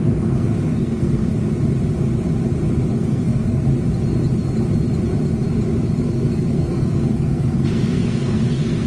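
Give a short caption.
Cabin noise of a taxiing Boeing 737-500: the CFM56-3 turbofans' steady low rumble and hum, heard through the fuselage.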